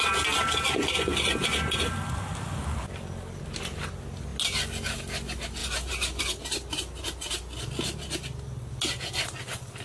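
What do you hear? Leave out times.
A metal spoon scrapes and clinks against an aluminium wok while a beaten-egg mixture fries with a quiet sizzle.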